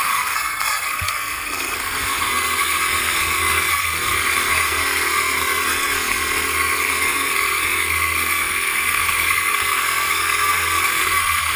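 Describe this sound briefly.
Rental go-kart engine heard from the driver's helmet camera, climbing in pitch as it accelerates out of each corner and dropping back when the throttle comes off, several times over.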